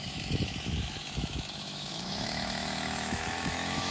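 A small engine drones steadily, coming up about halfway through, with its pitch rising slightly.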